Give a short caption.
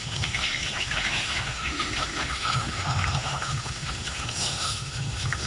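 Water running steadily from a garden hose and splashing over a bonsai and its rock, with a few faint clicks.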